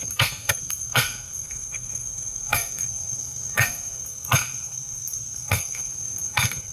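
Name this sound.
wood chopping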